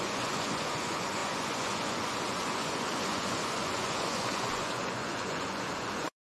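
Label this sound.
river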